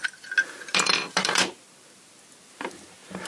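Hard plastic clicks and clatter as an opened plastic LED driver housing and its circuit board are handled, with two sharp knocks about a second and a second in, then fainter handling noise.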